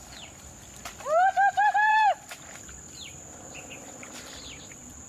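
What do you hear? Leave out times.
Leaves and stems rustling and snapping as brush is pushed through and cut with a knife, over a steady high-pitched whine.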